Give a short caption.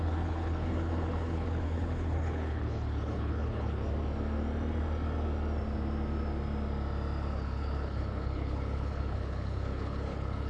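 Can-Am Outlander 800 Max XT ATV's V-twin engine running steadily under way, its pitch slowly falling and rising with the throttle.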